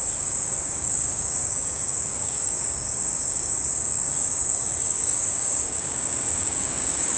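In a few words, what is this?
insects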